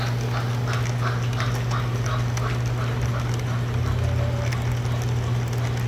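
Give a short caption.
O gauge model trains running on tubular three-rail track: a steady low electrical hum from the locomotive motors and transformer, with faint clicking of wheels over the rail joints.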